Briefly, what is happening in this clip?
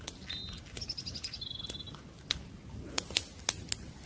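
Wood campfire crackling, with sharp irregular pops scattered throughout.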